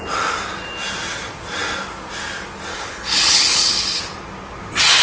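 A person breathing hard, with several short, sharp breaths through the nose, and a much louder rush of breath near the end.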